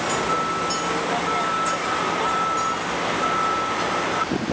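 Construction-site machinery running steadily, with a thin high tone that stops near the end.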